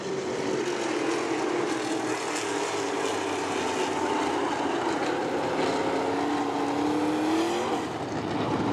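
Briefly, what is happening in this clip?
A field of dirt-track modified race cars running together, several V8 engines at once, their pitches wavering up and down as the cars accelerate and lift through the turns.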